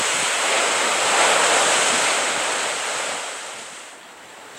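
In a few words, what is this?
ocean waves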